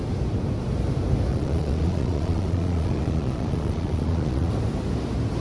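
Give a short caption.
Atlantic surf breaking in a steady, continuous wash, with wind rumbling on the microphone.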